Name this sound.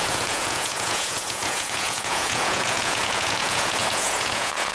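firecrackers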